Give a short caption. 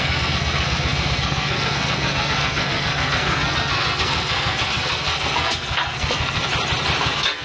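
Band sawmill running steadily with a continuous mechanical drone.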